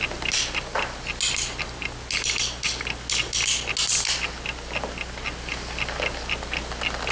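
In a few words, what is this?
clock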